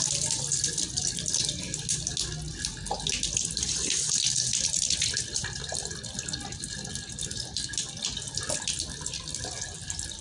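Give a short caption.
Thin stream of water running from a wall tap and splashing onto wet floor tiles, with many small splashes and drips throughout.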